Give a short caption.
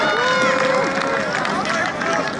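Several voices shouting and calling out on a football pitch, overlapping, with some long drawn-out shouts.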